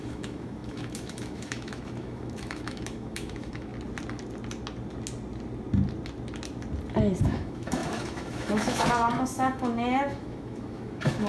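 Zip-top plastic freezer bag of cut melon being handled and pressed shut: thin plastic crinkling with many small clicks and crackles, then a couple of light knocks on the counter.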